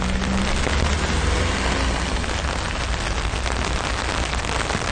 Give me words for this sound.
umbrella under rain
Bruit des gouttes d'eau frappant un parapluie. « Demandez à un Basque pourquoi il pleut, il vous répondra : il ne pleut pas, il est vert !
Les commentaires sont aussi les bienvenus :-)
Sound of raindrops hitting an umbrella.
Want to support this sound project?
Many many thanks